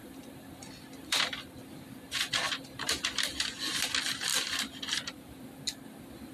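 Light clicks and taps of dry Froot Loops cereal pieces handled and set by hand into a glass bowl. One sharp click comes about a second in, then a quick run of small taps and rustles over the next few seconds.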